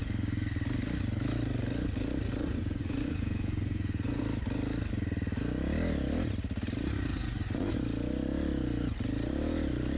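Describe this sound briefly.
KTM 350 SX-F's single-cylinder four-stroke engine revving up and down as the dirt bike is ridden along a rough, muddy trail, with clattering knocks from the bike over the ground.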